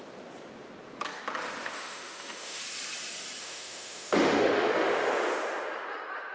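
Compressed air hissing into a plastic water bottle from an air-compressor hose, loud from about two and a half seconds in, until the bottle bursts with a sudden bang about four and a half seconds in. The hiss of air rushing out of the open hose follows and fades away over the next two seconds.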